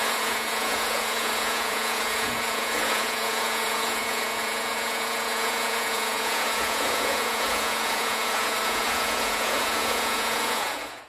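Electric hand-held stick blender with a whisk attachment running steadily, whipping eggs and sugar, with an even motor hum. The motor cuts off about ten and a half seconds in.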